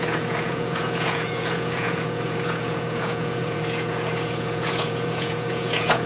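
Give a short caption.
Fillet knife scraping and slicing faintly as it cuts the skin off a fish fillet on a wooden table, over a steady background hum.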